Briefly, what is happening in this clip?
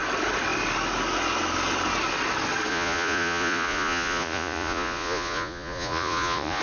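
Corded electric drill boring a large hole through plywood with a wide bit, its motor running under load.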